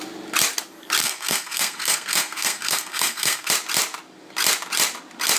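Battery-operated M4A1 airsoft rifle firing a rapid string of sharp snapping shots, about four a second. The shots pause briefly about four seconds in, then a few more follow.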